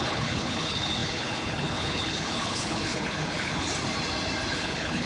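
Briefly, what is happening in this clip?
Freight train's autorack cars rolling past: steady noise of steel wheels running on the rails.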